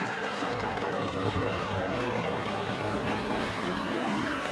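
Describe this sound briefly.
Engines of a pack of hobby-class racing pickup trucks running at speed on an oval track, several engine notes overlapping and rising and falling as the trucks pass.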